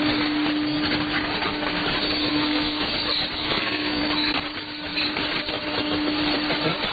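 Shortwave AM reception of a weak broadcast on 6100 kHz through a software-defined radio: dense static and hiss, with a steady low tone that fades in and out. No clear programme audio comes through.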